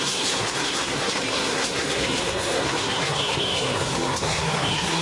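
Long metal spatula clattering and scraping against a steel wok as noodles are stir-fried, a rapid run of small metallic clicks over steady noise. About three and a half seconds in, a vehicle engine running close by adds a low hum.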